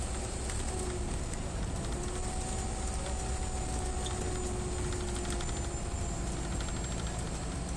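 Cabin noise of an Alexander Dennis Enviro 350H hybrid bus underway: a steady low drone with a faint whine that dips and rises gently.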